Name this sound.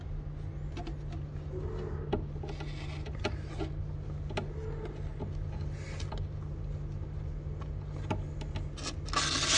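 kitten scratching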